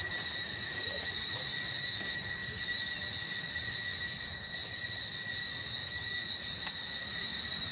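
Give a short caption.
Steady high-pitched insect drone, holding one pitch with overtones, over a low outdoor rumble.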